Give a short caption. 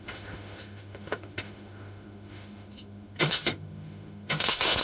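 MIG welder arc on the steel of a gas bottle.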